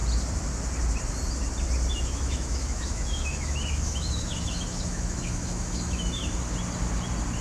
Parabiago MI, Italia - Oasi di pace e di bellezza
All'oasi di pace e di bellezza